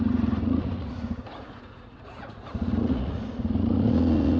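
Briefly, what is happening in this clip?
Large trail motorcycle engine running at a steady low speed.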